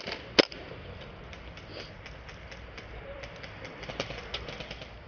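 Two sharp airsoft gun shots about half a second apart near the start, then quieter rustling as the player moves.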